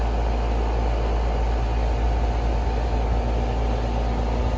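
Carrier heat pump outdoor unit running steadily in heat mode: an even fan and compressor hum with faint steady tones, running normally now that the low-voltage short is repaired.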